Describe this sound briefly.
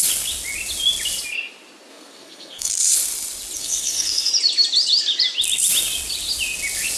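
Dry sand poured from a small plastic bucket in four short hissing pours, with birds chirping throughout.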